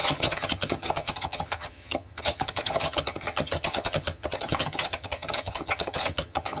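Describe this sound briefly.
Fast, continuous typing on a stock Leopold FC660C keyboard with Topre electrostatic capacitive switches: a dense stream of keystrokes bottoming out, with a somewhat deeper sound because the board sits on a bare desk with no mat.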